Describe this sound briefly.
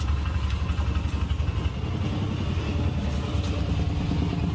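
An engine idling steadily, a low, even rumble, with a few faint clicks on top.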